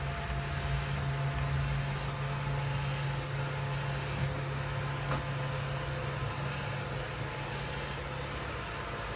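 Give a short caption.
iRobot Roomba 620 robot vacuum running with a steady motor and brush hum, and a few brief ticks.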